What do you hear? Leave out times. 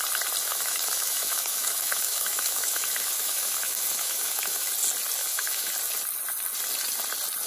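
Flour-coated chicken pieces deep-frying in hot oil: a steady crackling sizzle.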